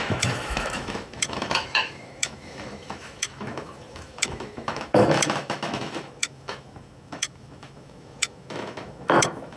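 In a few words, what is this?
alarm clock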